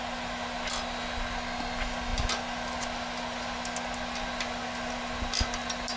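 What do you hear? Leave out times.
Light metallic clicks and taps of aluminum sheet and aluminum angle pieces being handled and seated in a steel bench vise.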